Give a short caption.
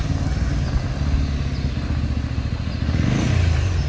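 Motorcycle engine of a cruiser converted to a three-wheeler, running as it is ridden around at low speed.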